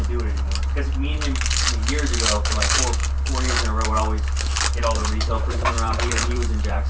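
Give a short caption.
A baseball card pack's wrapper being torn open and crinkled by hand, with a scatter of crackles. Quiet speech runs underneath, and a steady low hum.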